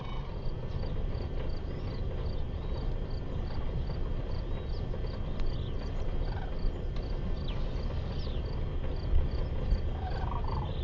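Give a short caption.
Sandhill cranes calling from a flock.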